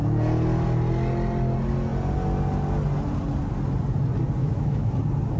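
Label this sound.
car engine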